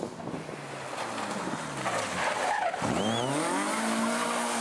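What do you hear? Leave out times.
Rally car engines at full throttle.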